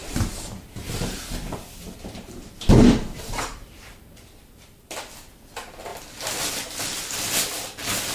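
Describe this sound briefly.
Packaging and parts being handled during an unboxing: cardboard and wrapping rustling, with scattered knocks and thumps.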